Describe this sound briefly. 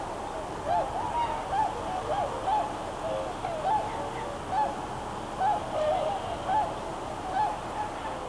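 A flock of swans calling on the water: many short, overlapping calls, each rising and falling in pitch.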